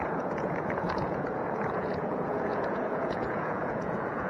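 Model railway wagon rolling along the track, heard from a camera riding on it: a steady rumble of the wheels with a few sharp clicks over the rail joints and pointwork.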